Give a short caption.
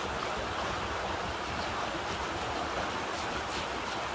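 Steady rush of river water.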